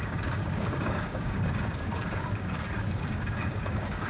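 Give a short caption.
A vehicle's engine and tyres running at a steady low rumble, heard from inside the cabin while driving on a paved road, with a few faint knocks.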